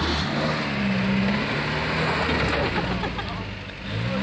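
Series Land Rover engine working under load as the vehicle crawls through a muddy rut, its note held steady, dipping about four seconds in and then rising again as it revs.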